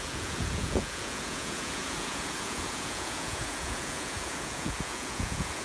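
Steady rush of fountain water: jets spraying and water spilling over a pool's rim. A brief low bump comes about half a second in.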